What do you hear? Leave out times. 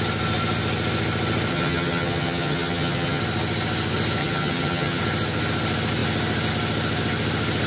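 Band sawmill running steadily as its blade rips lengthwise through a thick-barked log: a constant machine drone with a hiss from the cut.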